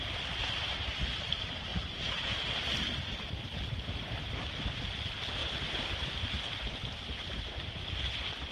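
Wind buffeting the microphone in gusts over the steady wash of choppy water around a sailboat under way.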